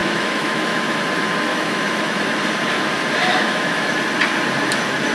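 CNC automatic lathe running, a steady mechanical hum with faint steady whines and two light clicks near the middle. The axis drives make little noise, which is taken as a sign of a machine in good order.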